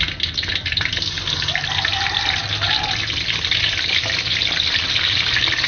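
Tempeh slices frying in hot oil in a wok, with more pieces being added. The crackling sizzle thickens into a steady, louder hiss about a second in.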